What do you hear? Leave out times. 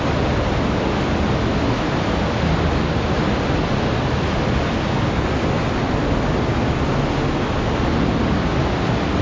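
Waterfall pouring into a pool inside a cave, a loud, steady rush of falling water.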